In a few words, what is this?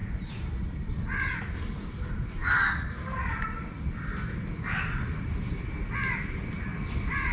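bird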